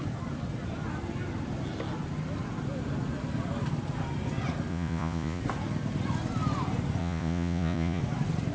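Voices and shouts over a dense, rough rumble of splashing from the paddles of a many-oared pacu jalur racing canoe. The sound grows steadily louder as the canoe comes closer.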